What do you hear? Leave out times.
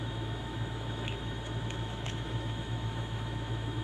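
Steady low electrical hum.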